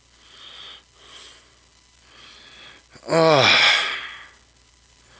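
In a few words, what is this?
man sighing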